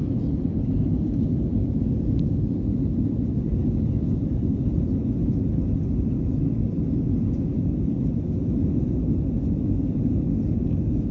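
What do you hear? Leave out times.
Jet airliner cabin noise during climb-out after take-off: a steady low rumble of the engines and rushing air, heard inside the cabin from a window seat over the wing.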